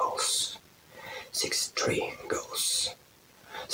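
A man whispering quietly in short phrases, counting off numbers of goals one after another.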